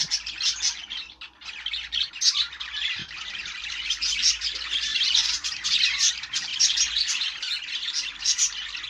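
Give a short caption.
Budgerigar chattering and warbling continuously, a dense run of quick clicks and chirps.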